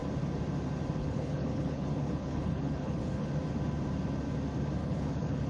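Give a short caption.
Steady engine and road noise of a semi-trailer truck cruising on the highway, heard from inside the cab, with a faint steady whine over the low rumble.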